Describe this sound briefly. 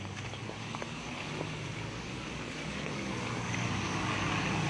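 Traffic on a rain-soaked street: vehicle engines running and tyres hissing on the wet road as vehicles pass, a minibus among them, with rain falling.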